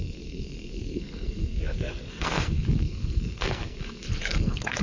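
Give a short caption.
Wind buffeting the microphone, a steady low rumble.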